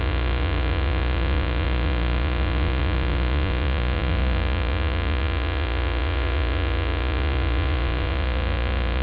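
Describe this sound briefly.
Steady, faint electrical mains hum.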